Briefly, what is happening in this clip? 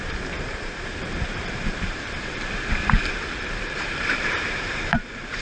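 Steady rush of river water around an inflatable raft running whitewater.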